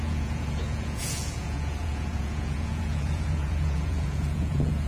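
Steady low mechanical drone of heavy machinery running, with a brief hiss about a second in.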